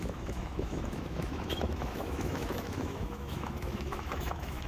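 Car tyres crunching and clattering over loose stones on a rough unpaved mountain road, a dense run of small irregular clicks over a steady low rumble.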